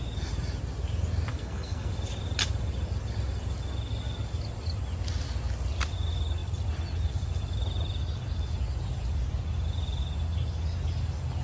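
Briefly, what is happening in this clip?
Rural outdoor ambience.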